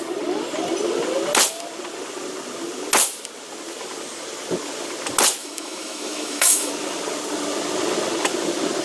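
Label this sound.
rifle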